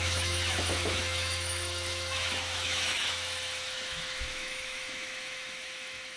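Dirt Devil CV1500 RV central vacuum running: a steady motor tone over airflow hiss through the hose, with a brief louder rush of suction about two and a half seconds in. The sound fades out toward the end.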